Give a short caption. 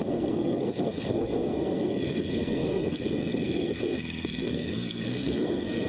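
Motorcycle riding at road speed, heard from an onboard camera.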